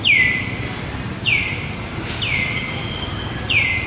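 A bird calling: a clear whistle that slides down in pitch and then holds briefly, given four times about a second apart.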